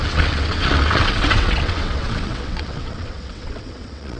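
Wind rumbling on the microphone, mixed with the sound of the boat trailer rolling slowly behind a pickup truck. The rumble eases off in the second half, and a single short knock comes just before the end.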